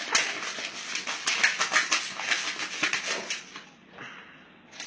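Paper crinkling and tearing as an umbrella cockatoo bites and rips at a sheet held out to it, a dense run of quick crackles that dies down a little before the end, leaving a couple of softer rustles.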